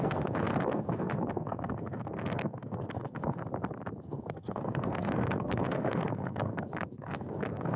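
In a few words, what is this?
wind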